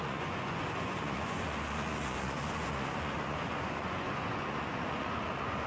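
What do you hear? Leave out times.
Steady outdoor noise of distant road traffic and wind on the microphone.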